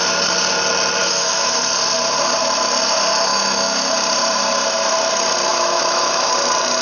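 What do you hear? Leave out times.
Electric abrasive cut-off saw.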